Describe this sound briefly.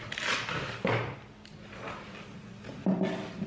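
Plastic bags and cardboard packaging rustling as they are handled, with a few sharp knocks and thuds.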